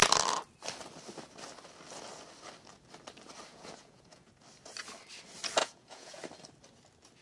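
A hand rummaging through a bag of small plastic toy figures: rustling and light clicking of the pieces against each other, loudest in the first second, with a sharper click about six seconds in.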